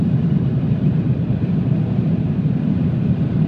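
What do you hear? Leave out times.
Steady road noise inside a car cabin at motorway speed: a low, even rumble of tyres and wind with no changes.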